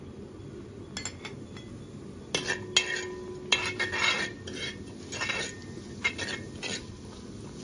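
Steel spoon scraping and knocking against a wide aluminium uruli while stirring fennel seeds in oil. Faint clicks about a second in, then from about two and a half seconds a run of knocks and scrapes, the first few leaving the pan ringing briefly.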